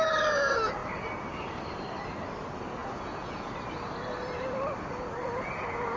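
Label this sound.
rooster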